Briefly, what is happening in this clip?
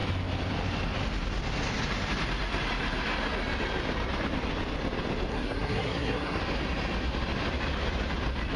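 Freight cars of a long mixed freight train rolling past close by: steady noise of steel wheels on the rails, holding level throughout.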